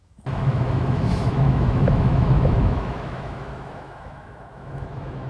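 Car engine and road noise with a steady low hum, starting after a brief silence and dying down about halfway through.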